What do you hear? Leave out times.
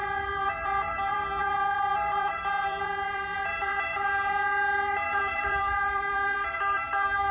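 Sirens of several ambulances in a convoy sounding together, steady and loud.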